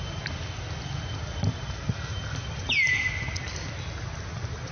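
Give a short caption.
Outdoor ambience.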